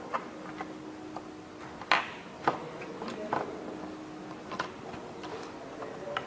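Irregular small clicks and taps of hands handling a wooden robot chassis and threading sensor wires through a slot in it, with the loudest taps about two and two and a half seconds in.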